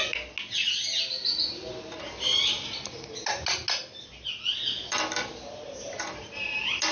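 Indian ringneck parakeet chattering in short warbling calls, one loud wavering call at the start, with a few sharp clicks about three and a half seconds in.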